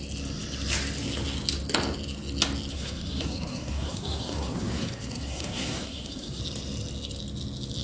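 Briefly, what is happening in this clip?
Old engine oil trickling from a motorcycle's drain holes into a drain pan of oil, a faint steady pour.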